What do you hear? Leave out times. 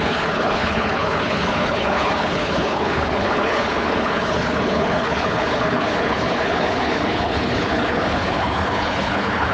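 Turbofan engines of a Bombardier CRJ regional jet at takeoff thrust, a loud jet roar with whining tones that slowly shift in pitch as it rolls down the runway and climbs away.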